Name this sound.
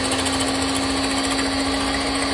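hand mixer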